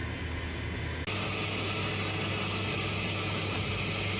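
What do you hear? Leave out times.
Rice noodle machinery running with a steady electric hum.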